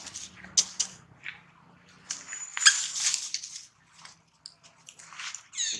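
Dry fallen leaves rustling and crackling in irregular bursts as macaques move and scuffle on the leaf litter, with a few sharp clicks. A short high-pitched animal call comes right at the end.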